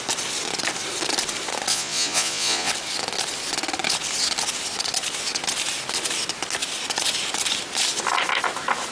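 A handful of hockey trading cards being flipped through by hand: cards sliding off one another with a run of light clicks and snaps, and a louder brief flurry about eight seconds in.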